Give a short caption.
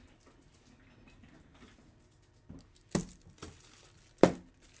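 Rigid plastic card toploaders and their box being handled and set down on a tabletop: scattered sharp clacks and knocks at uneven intervals.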